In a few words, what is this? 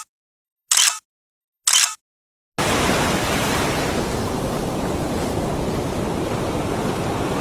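camera shutter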